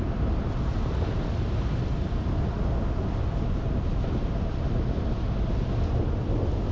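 Steady road and wind noise from a truck driving at speed: a dense low rumble with a hiss above it.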